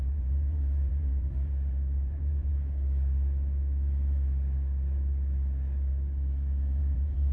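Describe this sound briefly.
Boat engine running steadily underway, a low, even drone heard inside the cabin.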